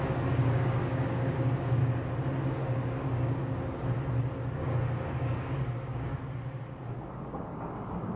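MBTA commuter rail diesel locomotive running under power as the train pulls away, its engine drone steady at first, then fading over the last few seconds as it recedes.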